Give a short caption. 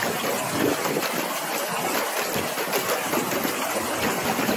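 Shallow river water flowing and trickling over rocks, a steady rushing hiss.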